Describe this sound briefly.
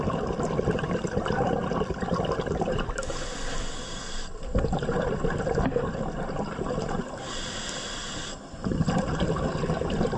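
Scuba diver breathing through a regulator underwater.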